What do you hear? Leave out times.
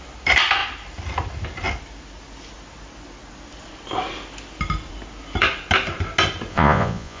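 Stainless steel mesh sieve clinking and knocking against a glass bowl and a ceramic plate while ginger juice is strained.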